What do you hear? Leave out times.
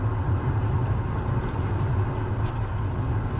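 Steady road traffic noise heard from a bicycle, with a continuous low rumble and a few faint clicks.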